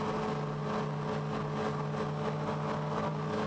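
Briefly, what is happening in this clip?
Folkrace car's engine heard from inside the cabin, pitch rising under acceleration and dropping as the driver lifts and changes gear, over and over.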